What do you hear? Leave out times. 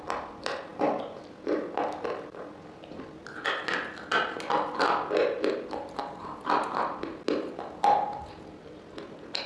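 Close-miked biting and chewing of a hard, chalky white chunk.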